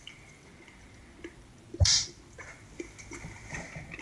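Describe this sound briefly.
A person drinking at the table.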